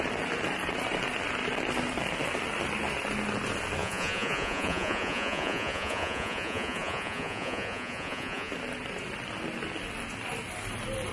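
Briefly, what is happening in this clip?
Heavy rain pouring steadily onto surfaces.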